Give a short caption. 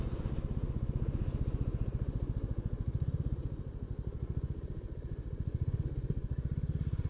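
Royal Enfield Classic 350's single-cylinder engine running as the bike is ridden, heard from the rider's seat.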